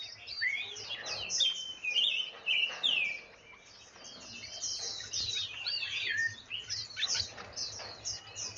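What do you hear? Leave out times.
Several songbirds chirping and singing over one another in a dense chorus of quick, high calls, with a brief lull a little past the three-quarter mark.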